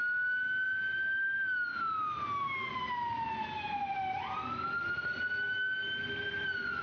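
Emergency vehicle siren wailing, its pitch sweeping slowly up and then down about every five seconds. Near the end it gives way to steadier held tones.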